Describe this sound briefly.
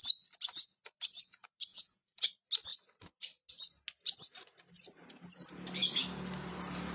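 Long-tailed shrike (pentet) calling without pause.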